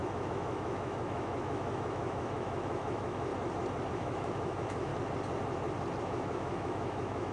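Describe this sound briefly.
Diesel-electric locomotive idling steadily at a standstill, its engine running with an even, pulsing note.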